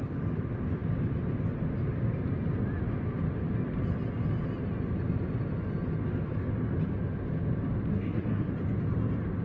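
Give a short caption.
Steady road and engine noise inside a car's cabin while it cruises along a highway.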